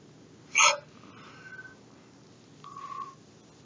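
A man makes one short, sharp throat sound about a second in, followed by faint brief noises near the three-second mark.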